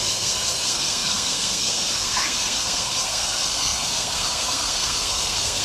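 Steady high-pitched drone of an insect chorus.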